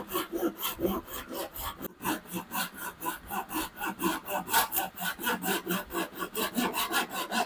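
Handsaw cutting through a wooden board with rapid, even back-and-forth strokes, about five a second, with a brief break a little over one and a half seconds in.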